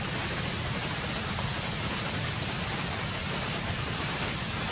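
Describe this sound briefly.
Steady, high-pitched buzz of a forest insect chorus, unbroken throughout, over a soft background hiss.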